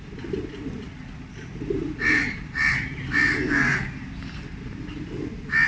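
Birds calling: a run of four or five short, loud calls about half a second apart from about two seconds in, with another call near the end. Low cooing of pigeons runs beneath.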